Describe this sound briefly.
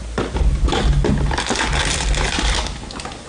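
Wrapped trading-card packs crinkling and cardboard hobby boxes being handled as the boxes are opened and the packs pulled out and stacked, in repeated rustling bursts with scattered sharp clicks and knocks.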